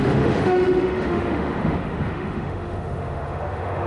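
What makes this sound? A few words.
freight train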